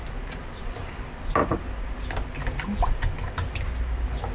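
A metal spoon scraping a ceramic bowl and stirring batter in a plastic tub: scattered light clicks and taps, with one louder knock about one and a half seconds in.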